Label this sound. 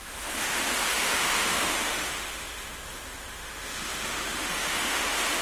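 sea waves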